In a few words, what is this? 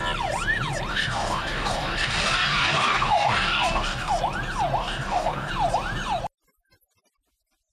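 siren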